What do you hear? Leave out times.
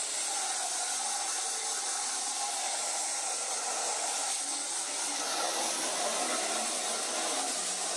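Handheld hair dryer blowing hard and steadily, its airflow shifting a little as it is moved around the head.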